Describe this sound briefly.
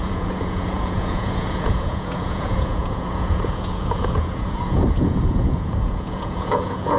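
An engine running steadily with a constant low hum.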